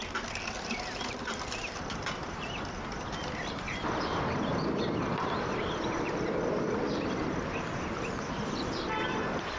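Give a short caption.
Hand-cranked metal Star meat grinder mincing raw meat: irregular clicks and soft squishing as the meat is pressed through the plate.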